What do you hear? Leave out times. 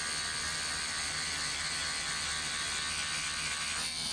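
Pen-style rotary tattoo machine running with a steady buzz as its needle works ink into the skin.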